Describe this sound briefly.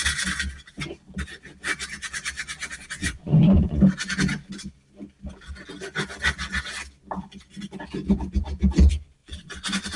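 Hand-sanding small cast-resin figures with sandpaper: rasping rubbing strokes in runs that stop and start, with short pauses.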